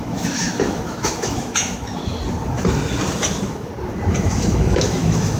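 Elevator car buttons being pressed: several sharp clicks scattered through, over a low hum that grows louder near the end.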